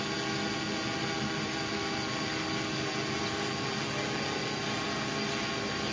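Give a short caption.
Quadcopter hovering, its four 930 kV brushless motors and 1045 propellers giving a steady buzzing whine of several held tones over a hiss.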